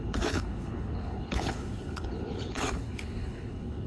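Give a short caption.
Handling noise: scattered light knocks and scrapes as plastic toy animal figurines are moved on concrete and the phone is shifted in the hand, over a steady low outdoor background.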